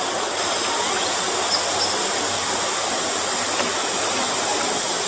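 Steady forest ambience: a constant high-pitched insect drone over an even hiss, with two brief faint high chirps about two seconds in.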